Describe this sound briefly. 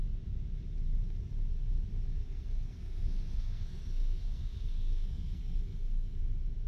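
A car driving over a cobblestone road, heard from inside the cabin.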